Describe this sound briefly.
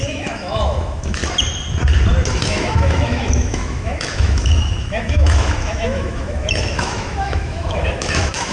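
Badminton doubles rally on a hardwood gym court: sharp racket strikes on the shuttlecock, sneaker squeaks and footfalls, repeated throughout and ringing in the large hall, with voices from other courts.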